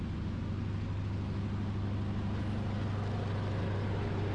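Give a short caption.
Five EMD GP38-2 diesel-electric locomotives, each with a non-turbocharged 16-cylinder two-stroke engine, working under power as they approach: a steady low rumble that grows louder and fuller.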